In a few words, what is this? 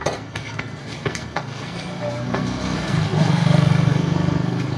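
motor vehicle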